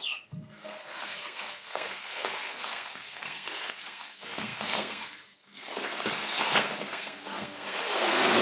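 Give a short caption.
Plastic wrap and foam packing rustling and crinkling in irregular handfuls as a boxed machine is unwrapped by hand, with a few sharp knocks.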